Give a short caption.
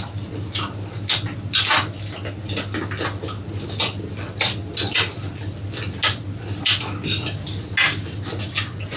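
Close-up wet eating sounds: chewing and lip smacks from eating roti and chilli chicken by hand, as irregular sharp clicks, over a steady low hum.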